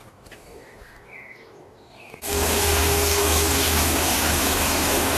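After a quiet stretch, a steady engine running comes in suddenly about two seconds in, with a low drone under a broad hiss.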